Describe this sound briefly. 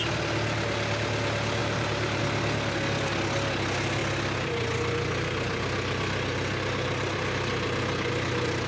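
Mahindra Yuvo 575 DI tractor's four-cylinder diesel engine running steadily under way, heard from the driver's seat.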